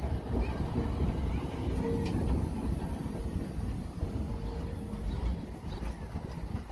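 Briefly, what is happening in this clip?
Diesel engine of a road-rail excavator running as it travels along the railway track, hauling a flat wagon and trailer across the crossing.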